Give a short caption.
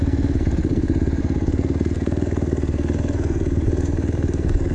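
Small four-stroke single-cylinder dirt bike engine running steadily while riding.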